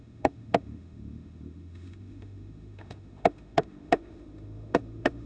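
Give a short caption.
Cleaver chopping raw meat on a wooden log: eight sharp chops in short clusters, with the blade striking through into the wood. Under them a low engine hum gradually grows louder.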